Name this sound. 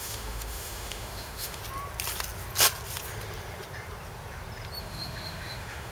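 duck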